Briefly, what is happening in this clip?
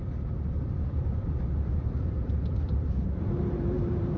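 Heavy truck driving along the highway, heard from inside the cab.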